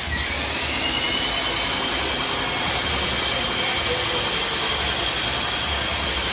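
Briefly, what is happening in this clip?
Paint spray gun hissing steadily as it sprays paint onto drywall, with a faint high whine running under the hiss. The spray drops off briefly a few times.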